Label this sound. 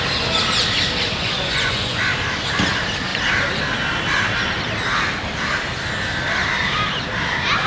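bird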